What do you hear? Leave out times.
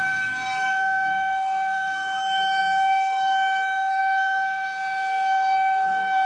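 Federal Signal 2001-130 rotating electromechanical outdoor warning siren sounding a steady alert tone. It holds one pitch while its loudness swells and fades as the rotating horn turns toward and away.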